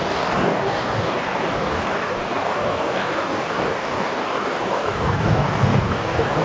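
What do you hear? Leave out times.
Steady rush of shallow flowing creek water, with now and then a low buffet of wind on the microphone.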